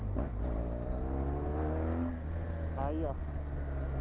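Large motorcycle's engine running under way with wind rush, its note rising as the bike accelerates from about 50 to 63 km/h. A brief word from the rider near the end.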